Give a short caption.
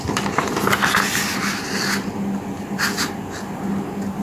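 A sheet of coloured paper being folded and creased by hand: scattered rustles and crisp crackles as the fingers press and run along the folds. A faint steady hum sits underneath.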